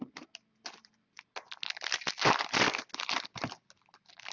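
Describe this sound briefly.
Foil trading-card pack wrappers being torn open and crinkled, one pack after another.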